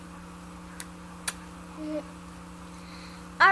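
Steady low electrical hum with a faint buzz under it, broken by two faint clicks in the middle, ending in a short falling vocal sound from a child.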